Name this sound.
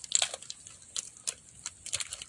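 rustling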